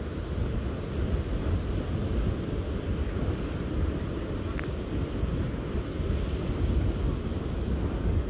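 Ocean surf breaking steadily on a sandy beach, mixed with wind buffeting the microphone in a low, gusty rumble.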